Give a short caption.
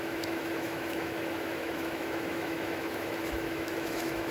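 Steady hum of a running room appliance: one constant low-pitched tone over an even hiss.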